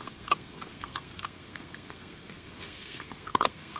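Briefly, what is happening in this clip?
German Shepherd puppy crunching and chewing hard treats: irregular sharp crunches.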